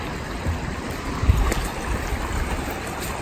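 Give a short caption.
Shallow rocky creek trickling steadily.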